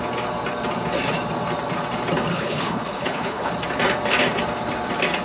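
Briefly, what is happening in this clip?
Drill press running while its bit bores holes into a hardwood tiller blank to cut out a sheave slot. The rasping cut into the wood grows louder and fades again as the bit is plunged and raised, over the steady hum of the motor.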